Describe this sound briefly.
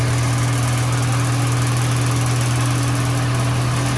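Miniature park train's engine running steadily, heard from on board.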